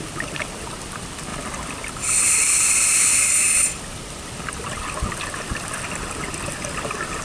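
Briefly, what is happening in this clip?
A scuba diver's regulator during slow breathing.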